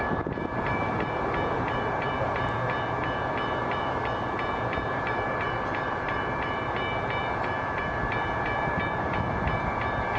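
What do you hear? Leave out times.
Metra push-pull commuter train standing at a station platform, its EMD F40PH diesel locomotive running steadily at the far end.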